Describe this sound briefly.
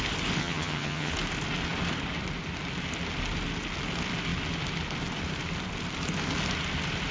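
Steady rain falling on a pickup truck's camper shell, heard from inside the shell.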